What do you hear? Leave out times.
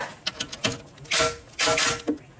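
Cordless power tool run in a series of short bursts, backing off the bolts on top of a Toyota hybrid inverter cover.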